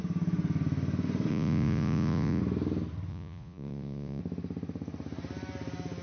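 A small vehicle engine running close by with a fast, even pulse. It eases off about two and a half seconds in, dips briefly, then settles into a steadier, quieter idle as the vehicle slows to a stop.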